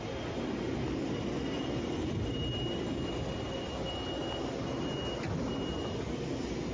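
Metro-North M8 railcar doors closing at a station stop: a steady high-pitched warning tone sounds for several seconds from about a second in, and the doors shut with a thump about five seconds in. Under it runs the low rumble of the stopped electric train.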